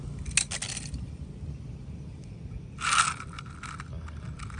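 Crunching and scraping handling noises, as a die-cast toy truck is handled on a concrete curb beside grass. There are a few clicks early on, a short loud crunch about three seconds in and a run of rustling crunches near the end, all over a steady low rumble.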